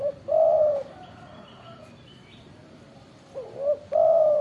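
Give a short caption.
Spotted dove cooing.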